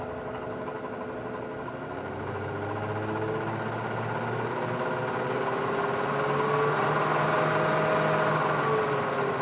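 Bridgeport milling machine spindle running, with its whine rising in pitch and getting louder as the spindle speed is turned up. It peaks about three quarters of the way through, then falls as the speed is turned back down near the end.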